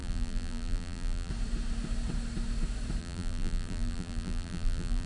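Steady low hum with a faint, rapid throbbing running through it.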